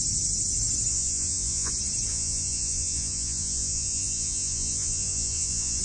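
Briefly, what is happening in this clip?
A steady, high-pitched drone of insects calling, over a low rumble.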